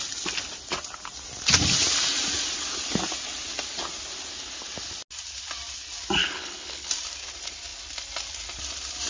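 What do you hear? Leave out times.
Chicken and sausages sizzling over glowing charcoal on a grill while a mustard, oil and ketchup sauce is brushed onto the chicken, with scattered clicks and knocks.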